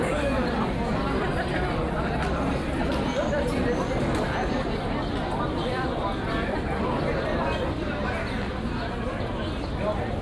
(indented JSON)
{
  "title": "admiralstraße: admiralbrücke - weekend evening soundwalk Admiralsbrücke",
  "date": "2010-06-05 20:55:00",
  "description": "given nice weather, this place is pretty crowded by all sort of people hanging around until late night. famous pizza casolare is just around the corner.",
  "latitude": "52.50",
  "longitude": "13.42",
  "altitude": "37",
  "timezone": "Europe/Berlin"
}